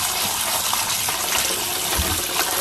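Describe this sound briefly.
Tap water running hard into a stainless steel bowl as a hand swishes lettuce leaves through it, splashing and sloshing.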